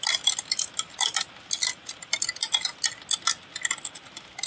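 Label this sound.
rain drips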